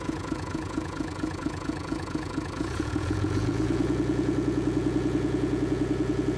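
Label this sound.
diesel engine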